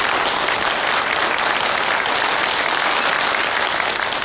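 Audience applauding steadily as a comedy sketch ends.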